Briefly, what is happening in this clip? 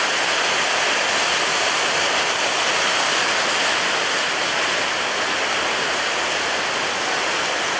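Ocean waves blended with brown noise.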